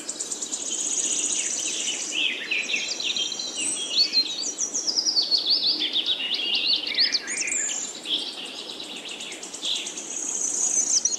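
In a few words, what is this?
birds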